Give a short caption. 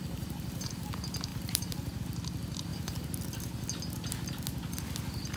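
Wood fire crackling, with scattered sharp pops over a low steady rumble.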